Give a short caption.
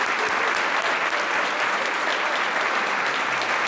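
Audience applauding steadily.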